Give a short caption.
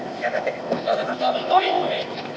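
Players shouting and calling to each other across a football pitch, distant and unintelligible.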